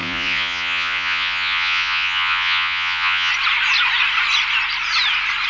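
Many wild birds calling at once: a dense chorus of short, overlapping calls.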